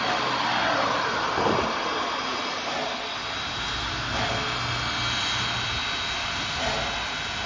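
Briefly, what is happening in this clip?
Wilmington & Western No. 58 steam locomotive standing with steam up: a steady hiss with a few high steady tones and occasional soft puffs.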